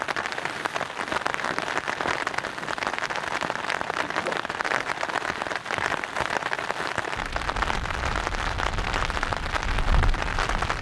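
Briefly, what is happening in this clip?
Rain falling on tent fabric, a dense steady patter of drops.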